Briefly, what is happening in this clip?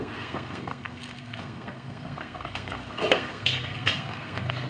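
A pot of cassava leaves boiling on a gas stove gives a steady hiss.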